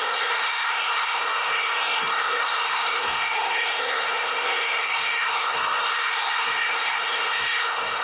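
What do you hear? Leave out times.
Makita 18V cordless trim router running steadily, its bit cutting hinge recesses into a wooden door frame along a hinge jig's template. A steady high motor whine carries the whole time.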